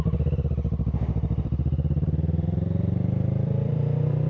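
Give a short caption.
Motorcycle engine and exhaust while riding: the engine holds a steady note.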